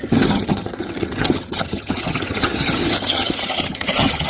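Plastic bags and clear cellophane wrapping crinkling and rustling as they are handled, with many small crackles and clicks.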